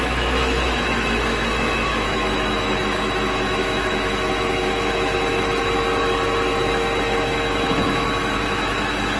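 Vevor MX 400 mini lathe running steadily, with a thin high whine over its motor hum, as the tool faces off the end of metal bar stock held in the spinning chuck.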